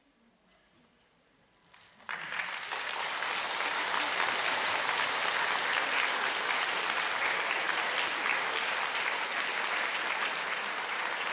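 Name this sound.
applause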